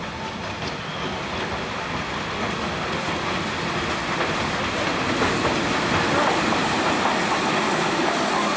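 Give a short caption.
Steam locomotive moving slowly through a rail yard.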